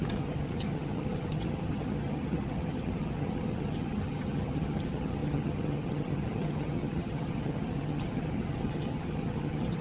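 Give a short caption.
Eating by hand: scattered short sharp clicks and crunches of crab shell being pulled apart and chewed, with fingers working rice on a plate, over a steady low hum with a faint constant tone.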